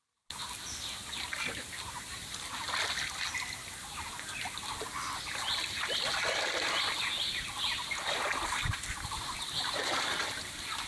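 Water splashing and trickling as a wet cast net is hauled out of a pond by its rope, with an irregular watery hiss that swells around the middle. A single brief knock about nine seconds in.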